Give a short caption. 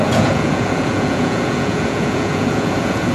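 McNeilus rear-loader garbage truck's diesel engine revved up and held high to drive the hydraulic packer as it compacts trash in the hopper, with a few sharp knocks of the packer and can.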